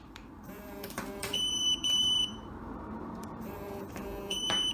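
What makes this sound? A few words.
alarm tester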